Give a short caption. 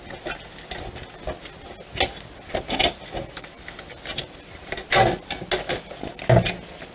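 Irregular clicks, knocks and light rattles of gloved hands handling a solar inverter's opened metal case, cover and internal cables.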